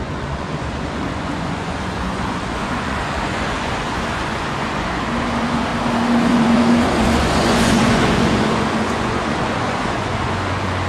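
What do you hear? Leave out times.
Road traffic on a busy multi-lane city street: a steady wash of cars and buses. Two vehicles pass close and louder.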